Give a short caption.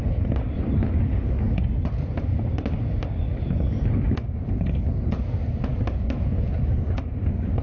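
Aerial fireworks display going off continuously.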